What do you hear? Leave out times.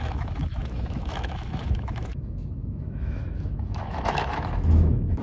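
Footsteps and the rustle of a hand-held phone while walking on a pavement, with steady outdoor background noise.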